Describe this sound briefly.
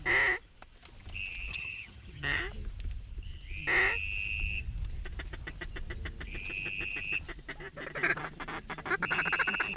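Duck calls blown at a circling flock: sharp single quacks and several drawn-out high whistle notes.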